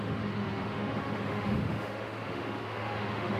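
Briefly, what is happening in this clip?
Freight train rolling past.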